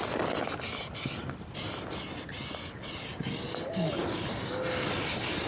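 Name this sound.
spray paint can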